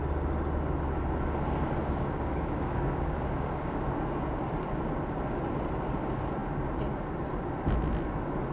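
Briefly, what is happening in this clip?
Car cabin noise while driving at about 58 km/h: a steady low rumble of tyres and engine.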